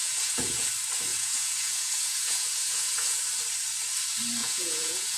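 Marinated chicken pieces sizzling steadily in a frying pan on a gas burner while a wooden spatula stirs them, scraping and knocking against the pan a few times early on.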